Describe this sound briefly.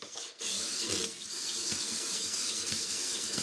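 Cordless drill spinning over a Mountfield lawnmower's petrol engine by its flywheel nut, the engine cranking fast and steadily against compression.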